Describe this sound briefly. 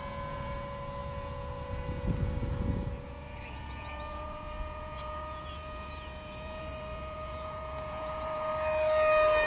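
Motor of a radio-controlled F-117 Nighthawk model plane whining steadily in flight, its pitch shifting a little as the throttle and distance change.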